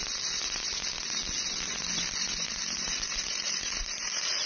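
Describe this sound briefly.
Stick (shielded metal arc) welding.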